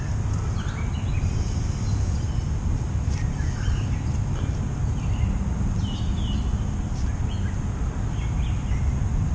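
Small woodland birds chirping here and there, short calls scattered throughout, over a steady low rumble.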